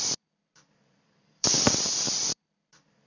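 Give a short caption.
Pressure cooker letting off steam in short hisses.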